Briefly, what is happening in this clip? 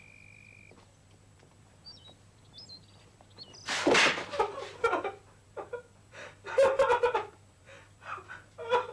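A man sobbing.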